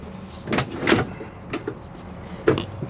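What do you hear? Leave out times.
Front cab seat of a Mercedes Sprinter camper van being unlatched and swivelled around on its swivel base: a string of about half a dozen separate clunks and clicks from the seat mechanism.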